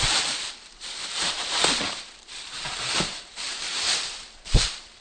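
Clear plastic bag wrapped around a boxed mitre saw crinkling and rustling in bursts as it is pulled open by hand. A single sharp knock near the end.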